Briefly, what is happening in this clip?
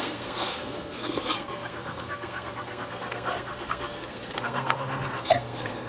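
Newborn boxer puppies squealing.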